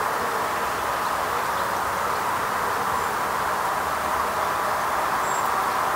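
Steady outdoor background hiss with no clear single source, and a couple of faint, short, high chirps about two and a half and five and a half seconds in.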